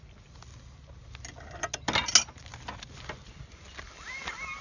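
Metal latch and fittings of a wooden field gate clicking and clanking as it is opened, a quick run of metallic knocks about two seconds in with one loud clank.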